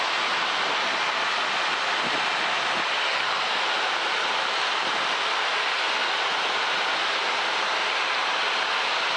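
Steady cabin noise of a Grumman single-engine light aircraft in flight: engine, propeller and airflow blended into an even, unchanging rush, on approach to land at about 80 knots.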